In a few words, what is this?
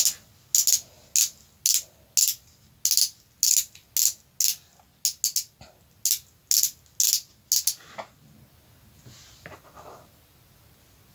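clicking mechanism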